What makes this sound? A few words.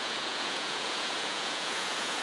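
waterfall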